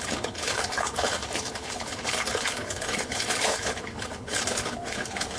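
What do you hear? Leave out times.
Plastic packaging crinkling and crackling in quick, irregular bursts as a pencil case is pulled out of its plastic wrapper by hand.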